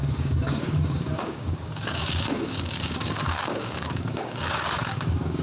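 Aerial fireworks going off: sharp bangs at irregular intervals, with several short bursts of crackling.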